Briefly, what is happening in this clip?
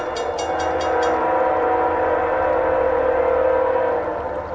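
Railroad grade-crossing warning bell dinging rapidly and evenly while the crossing gates come down.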